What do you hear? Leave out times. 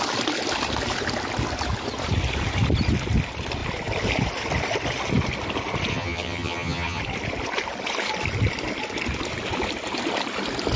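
Water gushing steadily from a pipe into a stone tank, splashing as raw goat meat is rinsed under the flow.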